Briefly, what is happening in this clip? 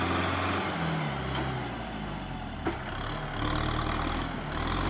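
Kubota M6040SU tractor's four-cylinder diesel engine running under load as it drives through deep mud pushing a front blade, its pitch rising and falling a few times as the revs change. A few short sharp knocks stand out over the engine.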